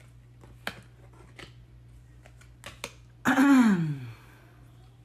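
Tarot cards being handled: a few light clicks and taps. About three and a half seconds in comes a woman's drawn-out wordless vocal sound, like a murmured 'ooh', that falls in pitch.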